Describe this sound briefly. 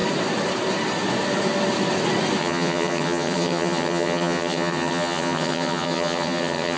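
Honghua HDLF-1000 multi-layer extrusion coating and laminating line running: a loud, steady whirring rush of machine noise with a few held hums on top, unchanging throughout.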